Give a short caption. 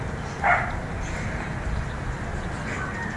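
A dog barking in short runs of two to four barks, about a dozen barks in all.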